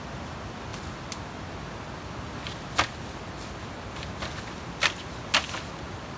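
Sharp wooden clacks of green bamboo poles knocking together as they are handled, a few faint ones and three loud ones at about two and a half, four and a half and five seconds in, over a steady background hiss.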